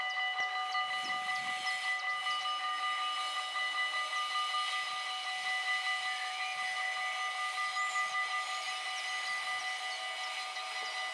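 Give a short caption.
Electric warning bells of a Dutch automatic half-barrier level crossing ringing continuously, a fast, even ringing at a few fixed pitches, signalling that a train is approaching.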